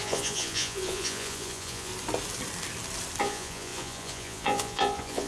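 Chopped onions sizzling as they fry in hot oil in a metal karahi, stirred with a wooden spatula. The spatula knocks against the pan several times, mostly in the second half, each knock ringing briefly.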